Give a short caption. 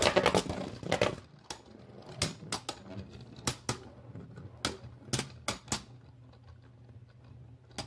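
Two Beyblade Burst spinning tops, one a Zone Lúinor L5, battling in a plastic stadium: rapid sharp clacks and rattling as they collide and grind against each other and the floor.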